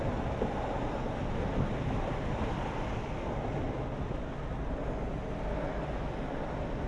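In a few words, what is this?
car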